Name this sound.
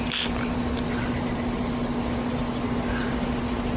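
breath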